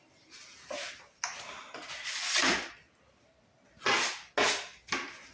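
Metal putty knife scraping across a puttied wall in a series of short strokes, each starting sharply and tailing off, the loudest about halfway through.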